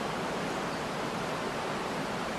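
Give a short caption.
Steady, even rushing of water pouring over the Ventas rumba, a wide, low waterfall on the Venta river.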